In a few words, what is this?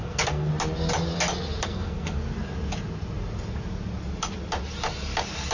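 hammer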